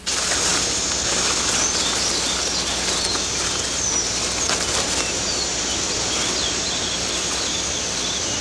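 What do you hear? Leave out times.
Forest ambience: a steady high insect drone with a few faint whistles.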